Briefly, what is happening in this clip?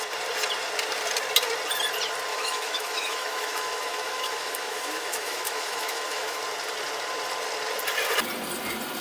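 Kitchen work at a counter: a steady hiss under scattered clinks and knocks of dishes and utensils.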